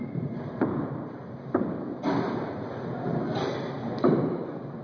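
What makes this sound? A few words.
baseball bat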